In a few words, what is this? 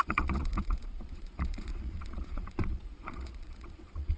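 laughter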